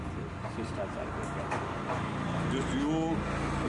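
A road vehicle's engine running as a steady low rumble that grows louder in the second half, under voices talking.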